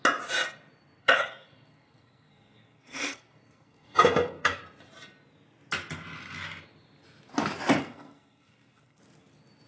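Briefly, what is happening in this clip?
Metal spoon scraping and clinking against a metal pot and a steel plate as thick semolina halwa is scooped out of the pot and spread on the plate. Irregular scrapes.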